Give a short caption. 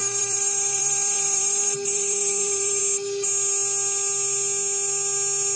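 CNC router spindle running at about 12,000 RPM, its 3 mm carbide endmill milling half-inch polycarbonate: a steady motor whine with a high hiss.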